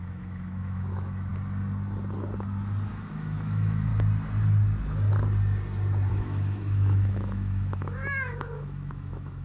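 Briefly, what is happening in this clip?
Ginger street cat purring in low, pulsing beats while it rubs against a dog.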